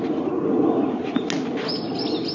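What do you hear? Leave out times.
Tennis ball struck by a racket.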